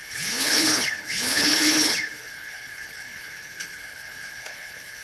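Brushless motors of an Eachine EX2 mini quadcopter, driven by a JHEMCU EM15A 4-in-1 ESC, revved up and back down twice from the throttle stick, each time a whine that rises and falls. After about two seconds they settle to a faint steady whine.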